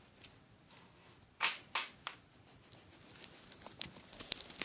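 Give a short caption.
Coloured pencil scratching on paper in short, quick strokes.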